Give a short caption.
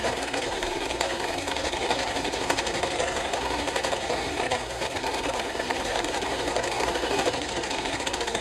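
Serger (overlock sewing machine) running steadily as it stitches through thick layers of towel.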